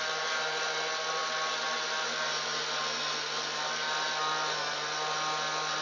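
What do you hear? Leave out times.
Electric angle grinder with a flap disc running steadily against a rusty steel wheel arch, sanding it back towards bare metal: a constant motor whine whose pitch wavers slightly as the disc loads against the panel, over a grinding hiss.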